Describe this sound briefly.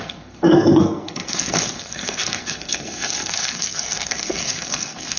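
Plastic bags crinkling and rustling as raw chicken breasts are handled and lifted out of their packaging.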